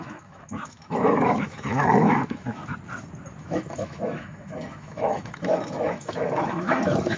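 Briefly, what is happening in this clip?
Several dogs play-fighting, making near-continuous rough vocal noises broken by a few sharp, loud barks.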